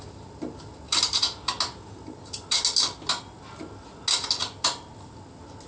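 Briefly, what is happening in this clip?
Hand tools working on metal engine fittings: short clusters of sharp metallic clicks and clinks, with brief pauses between them.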